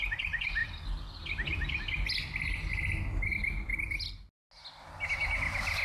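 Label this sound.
songbird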